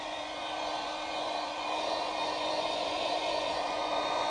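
Handheld hair dryer blowing steadily, with a constant hum under the rush of air, as it dries a freshly applied coat of leather dye on a car seat. It gets a little louder about two seconds in.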